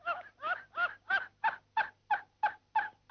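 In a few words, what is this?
laughter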